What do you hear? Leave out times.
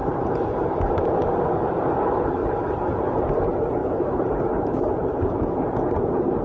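Small ride-on backyard railroad train running along its track: a steady rolling rumble of the train in motion, with a few faint clicks.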